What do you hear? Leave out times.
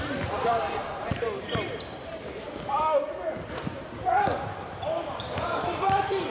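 Basketballs bouncing on a hardwood gym floor, many short sharp thuds, with players' voices and shouts echoing in a large gym hall.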